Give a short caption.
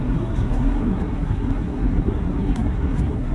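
Inside the cabin of a 1973 Mercedes-Benz 450SEL on rough, broken pavement: a steady road and tyre rumble with a few sharp knocks from bumps.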